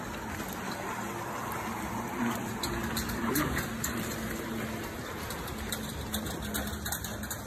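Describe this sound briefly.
Steady rushing noise of wind and lake water on an open lake, with a low steady hum underneath.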